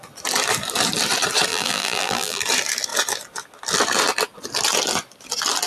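Clear plastic packaging bag crinkling and rustling in irregular bursts as it is handled and pulled open.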